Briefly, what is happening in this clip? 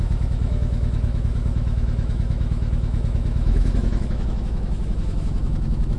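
2014 BMW 320i's N20 turbocharged four-cylinder engine idling rough at the exhaust.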